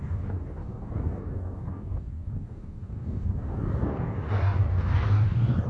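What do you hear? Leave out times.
Wind buffeting the camera microphone in paraglider flight: a steady low rumbling rush that swells and eases.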